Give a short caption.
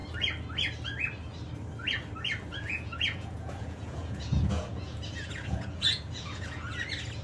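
Budgerigars chirping.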